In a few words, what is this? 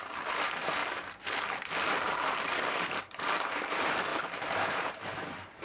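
packing paper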